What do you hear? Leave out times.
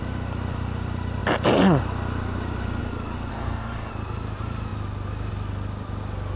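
Triumph Bonneville T100 parallel-twin engine, on aftermarket exhausts, running at low speed while filtering through slow traffic.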